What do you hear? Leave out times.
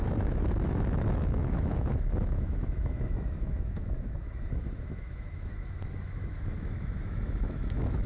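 Riding noise from a camera on a Honda NC700X motorcycle in motion: wind buffeting on the microphone over the 670 cc parallel-twin engine and the tyres on the road.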